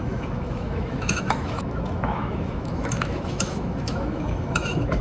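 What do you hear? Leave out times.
A metal spoon clinking against a stainless steel bowl during eating: about a dozen short, bright rings in small clusters of two or three, over a steady low room hum.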